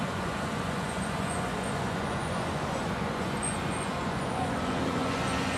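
Diesel engine and hydraulics of a barge-mounted dredging excavator running steadily while its clamshell bucket is lowered into the water, with a steady hum joining near the end.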